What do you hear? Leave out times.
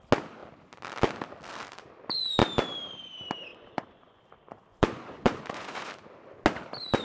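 A Nova Piranha 40-shot, 22 mm firework battery firing: a rapid, uneven run of sharp launch bangs and star bursts going off overhead.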